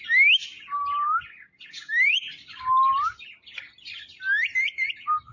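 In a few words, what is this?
parrot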